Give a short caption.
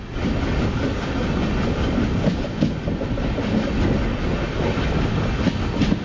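Express train's wheels running on the rails, heard from an open coach doorway, with irregular clacks as the wheels pass over rail joints.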